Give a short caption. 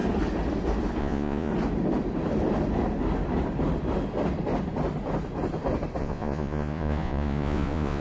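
Freight cars of a mixed freight train rolling past: a steady rumble and clatter of steel wheels on the rails, with fine rapid clicking.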